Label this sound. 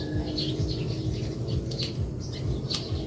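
bird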